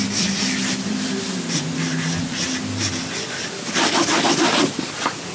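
Pencil drawing on paper in short, faint scratchy strokes, growing louder and denser for about a second near the end.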